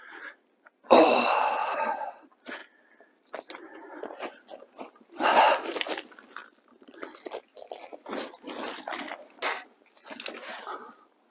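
Footsteps crunching and scuffing on loose rock and gravelly dirt, in irregular bursts.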